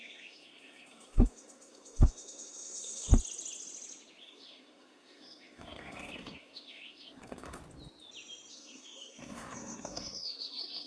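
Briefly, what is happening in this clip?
Birds chirping and tweeting throughout.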